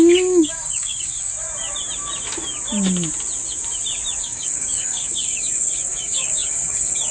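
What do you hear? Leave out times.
Young chicks peeping.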